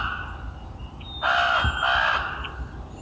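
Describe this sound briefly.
A raven calling over and over.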